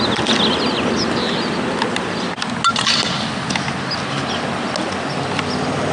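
Outdoor background hiss broken by several sharp clicks and knocks, the loudest about two and a half seconds in, with a cluster around it and single ones near the start and about four and a half seconds in.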